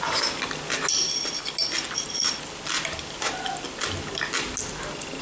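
Metal fork clinking and scraping against a ceramic plate in a string of short, irregular clinks, a few of them ringing briefly, with chewing in between.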